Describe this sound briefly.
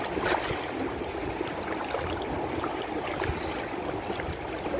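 Choppy water of the shallow Sea of Azov splashing and lapping close by, with wind rumbling on the microphone.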